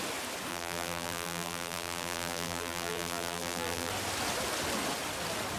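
Water gushing through a steel canal sluice gate and churning white in the concrete channel below: a steady, loud rush.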